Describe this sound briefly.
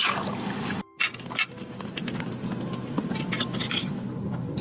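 A metal spoon clinking and scraping against a metal pan as shredded red cabbage and enoki mushrooms are stirred.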